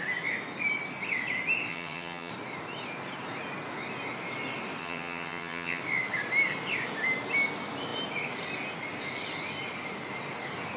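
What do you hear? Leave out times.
Birds chirping and singing over a steady background hiss.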